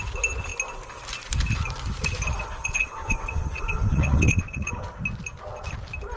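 Hunting dogs sniffing and whining around a brush pile, with rustling in the brush and a steady, high, pulsing chime over it.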